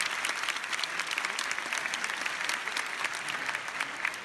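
Large stadium crowd applauding steadily, with individual claps close by standing out from the mass of clapping.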